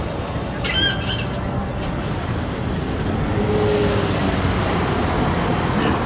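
A bird squawks: a sharp chirp right at the start, then a short run of harsh notes about a second in, over steady outdoor background noise.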